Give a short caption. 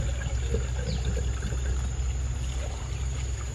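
Water poured from a plastic basin into a small engine-driven water pump to prime it, splashing and trickling steadily.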